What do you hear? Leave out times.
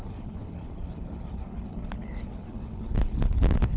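Hurricane wind gusting hard against the microphone, a heavy low rumble with sharp crackles and rattles.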